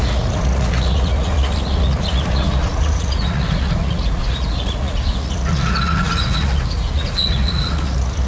Köpenick, Freiheit15, sitting outside having a coffee, listening to a squeaking old ship moved by wind and waves.
(Sony PCM D50, DPA4060)
Berlin, Germany, 16 May 2016, 14:30